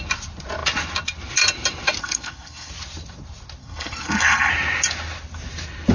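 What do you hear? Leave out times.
Hand ratchet with a Torx socket clicking and metal tools clinking against the clutch pressure plate as its bolts are tightened down: scattered sharp clicks and clinks.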